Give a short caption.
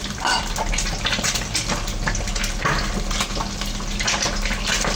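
Food frying in hot oil in a pan: a steady sizzle with many irregular sharp pops and crackles.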